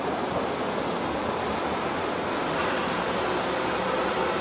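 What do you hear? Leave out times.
Heavy vehicle engine running under a steady wash of machine noise.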